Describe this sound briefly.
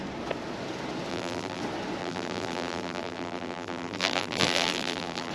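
Clothes being handled and sorted.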